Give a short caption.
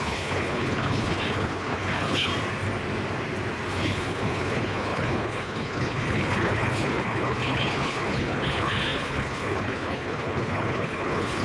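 Steady road traffic noise from a car driving along: an even rush of engine and tyre noise with surrounding traffic.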